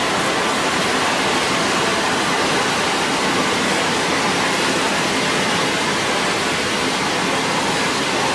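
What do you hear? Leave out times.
GORE Mk.1 hybrid rocket engine firing on a static test stand: a loud, steady rush of exhaust noise.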